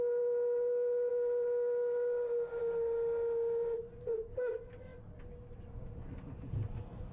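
Steam whistle of the 1906 paddle steamer Schiller, blown from the wheelhouse by a pull cord: one long steady blast that cuts off about four seconds in, followed by two short toots. A low rumble follows.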